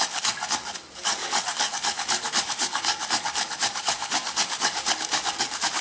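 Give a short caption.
Fresh ginger root being grated on a small flat metal hand grater.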